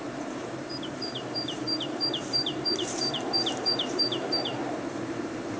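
A bird singing a quick repeated two-note phrase, a short high note then a falling one, about a dozen times at roughly three a second, over a steady low background rumble.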